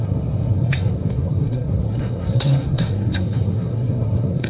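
Metal fork clicking against a glass plate a few separate times, the sharpest click about two and a half seconds in, over a steady low hum.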